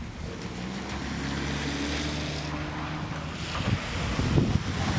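Distant diesel locomotive engine running with a steady low hum. Gusts of wind buffet the microphone, growing louder near the end.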